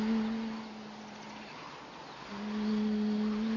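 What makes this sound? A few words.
humming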